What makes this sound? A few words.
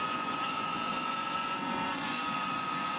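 scooter engine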